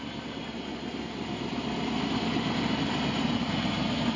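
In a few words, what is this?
truck engine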